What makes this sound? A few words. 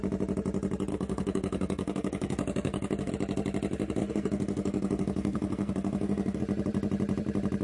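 motorcycle engine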